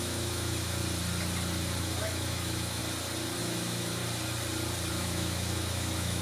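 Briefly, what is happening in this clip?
Steady hum of a supermarket refrigeration rack's running compressors: a low drone with a few fixed tones and a constant hiss over it, unchanging throughout.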